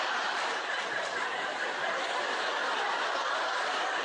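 Large theatre audience laughing loudly and steadily at a punchline, a dense wash of many voices.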